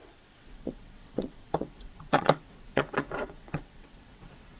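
Metal barbed hose fitting being screwed into a PVC pipe with an adjustable wrench: about ten irregular clicks and knocks, which stop about a second before the end.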